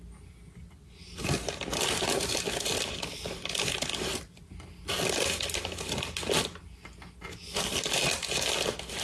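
A plastic bag of Sour Patch Kids candy crinkling as a hand digs pieces out of it, in three spells of rustling, the first starting about a second in.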